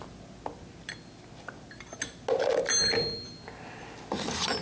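Steel clamp-kit parts, studs and strap clamps, clinking and knocking against each other and their plastic rack as they are handled. A few light clicks, then a louder clatter about halfway with a brief metallic ring, and another clatter near the end.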